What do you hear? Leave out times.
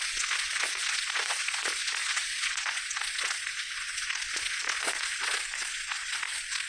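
Bath bomb fizzing under a covering of slime, which slowly dissolves in the reaction: a steady, fine crackling fizz of many tiny popping bubbles.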